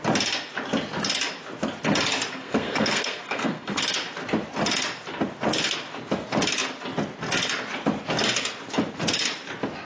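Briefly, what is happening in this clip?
Ratcheting torque wrench tightening the upper control arm bolts.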